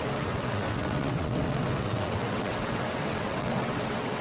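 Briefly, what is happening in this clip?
Steady rain falling.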